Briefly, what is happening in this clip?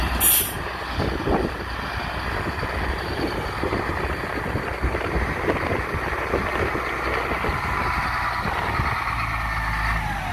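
A 1999 Kenworth single-axle grain truck's diesel engine running, with several short air-brake hisses.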